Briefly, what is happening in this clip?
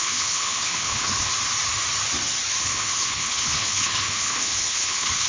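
Airless paint sprayer hissing steadily as it sprays a mist coat.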